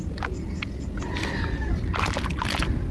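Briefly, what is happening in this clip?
Soft clay blocks being crumbled and squeezed by hand in a basin of water: wet squelching, sloshing and splashing, with short crackles as the lumps break apart. Chickens call in the background at times.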